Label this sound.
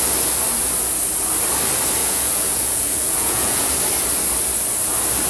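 rowing machine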